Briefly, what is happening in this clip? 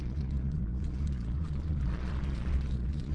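Wind buffeting the camera's microphone: a steady low rumble.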